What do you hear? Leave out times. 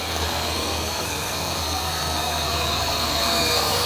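DWI DF32 micro quadcopter, a Cyma X5 clone, hovering and flying: the small motors and propellers whine steadily, the pitch wavering as it flies.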